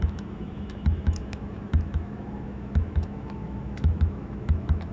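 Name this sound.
computer keyboard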